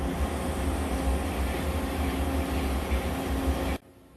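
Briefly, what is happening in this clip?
Steady machine-shop hum of running machinery, with several held tones.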